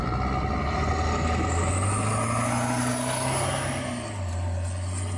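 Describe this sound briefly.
Engine of a lowered, home-built cab-over rat truck running steadily.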